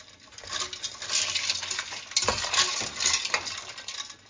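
Ice cubes clinking and water sloshing in a stainless steel pot as a hand stirs a cooked blue swimmer crab through an ice bath, with a few sharper knocks of ice against the pot's side.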